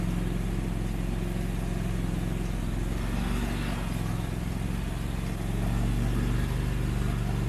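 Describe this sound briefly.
Argo 6x6 amphibious ATV engine running steadily as it drives over rough, muddy ground.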